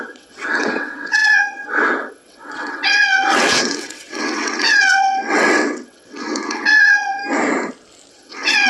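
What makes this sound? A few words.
cat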